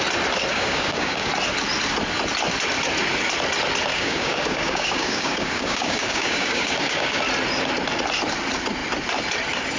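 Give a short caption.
Heritage passenger carriages rolling past close by, their wheels clicking over the rail joints.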